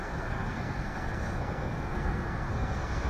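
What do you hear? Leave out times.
Steady vehicle and traffic noise: an even rumble with a low engine hum, unbroken throughout.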